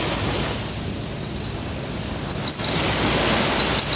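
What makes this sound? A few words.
ocean waves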